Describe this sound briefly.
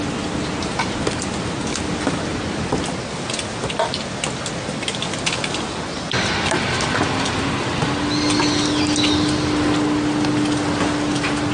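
Light rain dripping: scattered ticks and taps of water drops landing on ice and wood, with a faint steady hum in the background and a couple of faint bird chirps.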